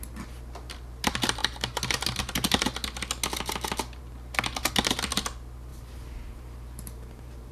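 Typing on a computer keyboard: a run of quick keystrokes lasting about three seconds, a short pause, then a second shorter run, followed by a single click near the end.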